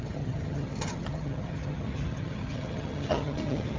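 Steady low rumble of motor vehicles, with a sharp click about a second in and another just after three seconds.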